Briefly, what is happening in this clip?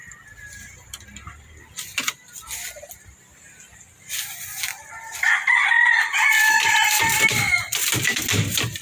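Rooster crowing.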